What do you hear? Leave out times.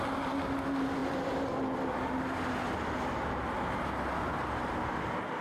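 Jet engines of a Boeing 737 airliner on final approach, landing and rolling out, a steady rush.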